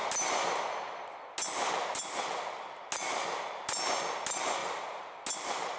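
Glock 26 9mm pistol firing a string of about eight shots at an uneven pace. Each shot is followed by steel plate targets ringing as they are hit, the ring fading over about a second.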